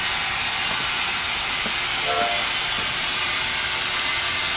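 A model steam locomotive's DCC sound decoder on an On3 narrow-gauge layout, playing a steady, even hiss of escaping steam.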